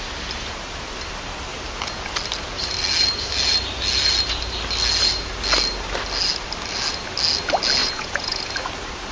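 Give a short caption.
A hooked carp splashing at the water's surface in a run of short, irregular splashes.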